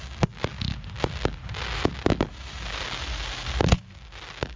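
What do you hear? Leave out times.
Professional 1.3G fireworks display heard from the firing line: shells firing from mortar racks in rapid succession, many sharp reports one after another, with waves of crackling over a low rumble.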